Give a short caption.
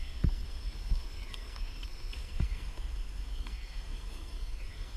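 Tropical forest night chorus: a steady high insect drone.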